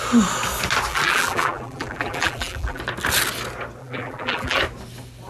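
A plastic Cricut cutting mat being handled and slid on the table: irregular rustling and scraping swishes with a few light clicks, dying away near the end.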